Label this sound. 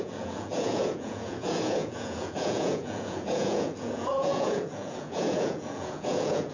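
group chant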